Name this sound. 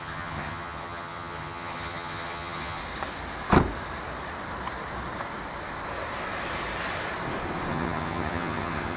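steam locomotive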